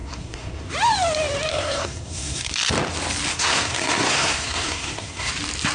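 A single animal call about a second long, sliding down in pitch, followed by a run of short rustling noises.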